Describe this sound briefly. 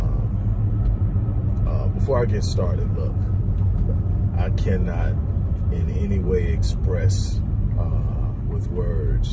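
A man talking inside a moving car's cabin, over the steady low rumble of the car driving on the road.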